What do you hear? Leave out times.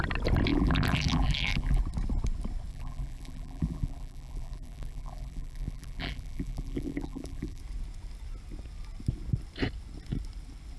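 Underwater sound picked up by a spearfisher's camera.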